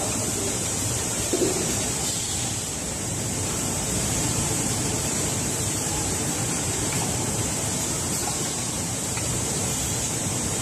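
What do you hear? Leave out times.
Automatic bottle filling and foil sealing machine running: a steady, loud hiss over constant machine noise.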